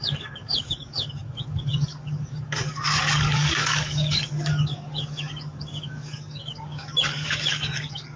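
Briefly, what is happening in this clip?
Baby chicks peeping, many short high chirps.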